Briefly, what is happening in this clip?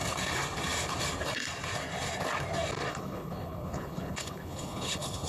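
Lumps of dry red dirt crumbling between the hands and sifting down onto loose powder in a plastic basin: a gritty, grainy crumbling.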